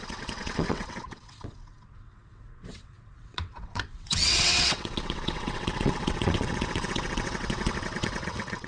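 Cordless drill briefly spinning a small single-cylinder M18 model engine over by its flywheel, in two short whining bursts. After the second burst, about four and a half seconds in, a rapid, even run without the drill's whine follows for about four seconds and then dies away: the engine firing and running briefly on its own.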